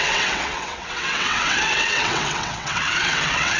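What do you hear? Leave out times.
Small electric drive motor and plastic gears of a 1:18 toy RC car whining as it is driven.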